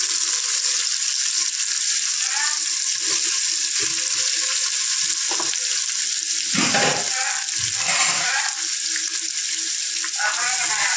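Sliced onions sizzling steadily as they fry in hot oil with whole spices in an aluminium pressure cooker, stirred with a spatula near the end.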